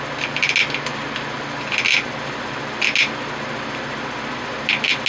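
Aviation tin snips cutting thin sheet metal: short crisp snips in small groups about a second apart, with a quick run of four snips near the end.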